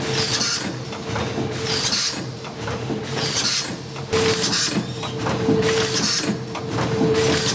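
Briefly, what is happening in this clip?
Double-roll-film pouch packing machine running in a steady cycle.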